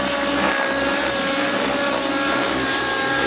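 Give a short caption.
Outrage Velocity radio-controlled helicopter's glow (nitro) engine and rotor running at high speed in flight. The pitch wavers up and down continuously.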